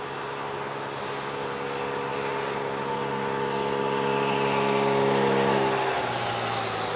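Incheon Subway Line 1 electric train's motors whining: a steady tone with several overtones that grows louder, then drops to a lower pitch about six seconds in.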